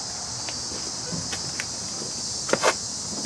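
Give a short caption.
Steady high-pitched insect chorus, with a few scattered knocks and scuffs of the camera being handled.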